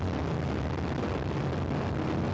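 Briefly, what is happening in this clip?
Delta II 7320 rocket climbing just after liftoff, its RS-27A main engine and three solid rocket boosters burning together: a steady, dense noise, strongest at the low end.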